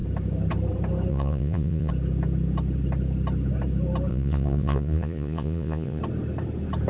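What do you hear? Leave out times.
Land Rover engine running steadily, heard from inside the cabin, with scattered light clicks and rattles.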